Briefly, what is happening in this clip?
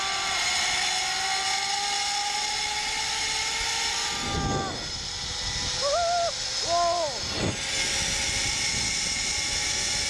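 Rushing wind on the microphone of a rider speeding down a zipline, with the trolley's pulleys on the steel cable giving a thin whine that slowly rises in pitch.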